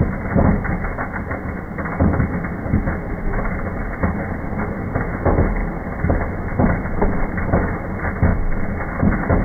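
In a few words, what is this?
sparkler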